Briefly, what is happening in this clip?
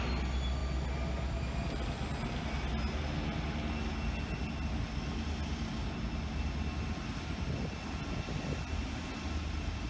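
Container freight train's wagons rolling past on the rails with a steady low rumble.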